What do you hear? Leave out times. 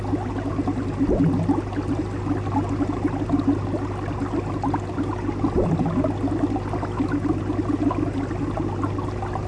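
Fish tank air bubbler: a continuous stream of bubbles burbling in the water over a steady low hum.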